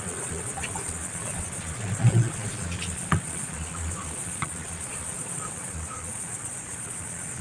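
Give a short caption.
Steady high-pitched insect chorus.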